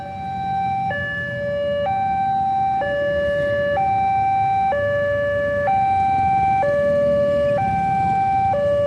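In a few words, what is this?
crossing alarm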